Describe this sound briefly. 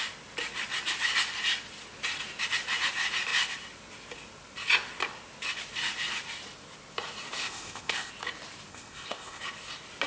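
Floured hands rolling dough into ropes on a wooden cutting board.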